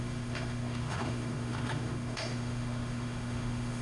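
Mitsubishi VHS VCR fast-forwarding a tape: a faint, steady low hum from the running transport, with four light clicks in the first half.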